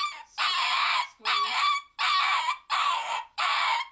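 Cavalier King Charles spaniel puppy crying out over and over, about six loud, high cries of roughly half a second each, while getting a vaccine injection.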